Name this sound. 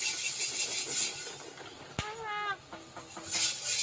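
whistle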